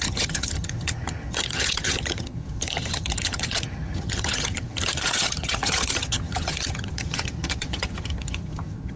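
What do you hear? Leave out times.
A trading-card pack's plastic wrapper being torn open and crinkled by hand.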